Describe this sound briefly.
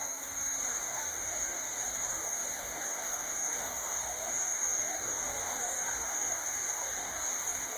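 Diode laser engraver running a burn.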